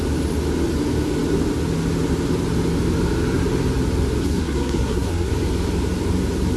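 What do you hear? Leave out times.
Nissan Altima running, heard from inside the cabin as a steady low rumble.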